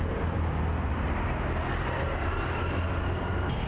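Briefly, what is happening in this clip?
Steady street traffic noise with a low engine rumble.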